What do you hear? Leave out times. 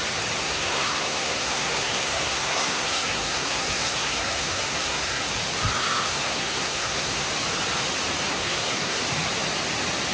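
Steady rush of a waterfall.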